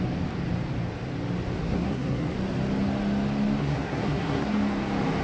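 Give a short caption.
Allis-Chalmers super stock pulling tractor's diesel engine running at low speed, a steady, deep, even note.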